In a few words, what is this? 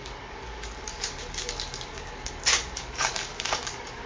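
card pack wrapper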